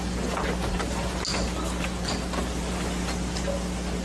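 A few light, sharp clicks, the loudest about one and a half seconds in, over a steady low hum.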